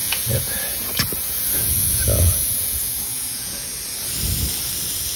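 Phone handling noise: a few soft bumps and a sharp click about a second in, over a steady high hiss.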